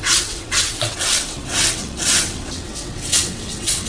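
Small knife cutting a peeled apple held in the hand into small pieces: short crisp cuts about twice a second, over a steady low hum.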